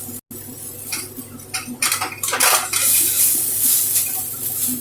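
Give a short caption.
Metal spatula stirring and scraping a spiced onion-tomato masala around a stainless-steel kadai.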